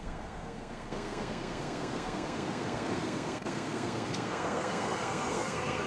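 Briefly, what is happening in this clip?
Underground metro train at a station platform.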